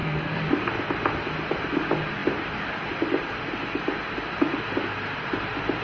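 EMG machine loudspeaker playing irregular short pops over a steady hiss, spontaneous potentials picked up by a needle electrode in a hand muscle of a patient with ALS. Such spontaneous discharges (fasciculations and fibrillations) are the sign of active denervation.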